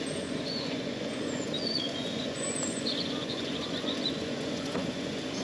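A few short, high bird chirps over a steady low background rumble, with two sharp clicks, one just after the start and one about four and a half seconds in.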